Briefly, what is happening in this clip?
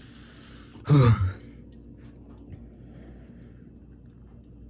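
Hampton Bay Carousel ceiling fan running with a low motor hum and a fast, regular light ticking that grows sparser, as the fan spins down.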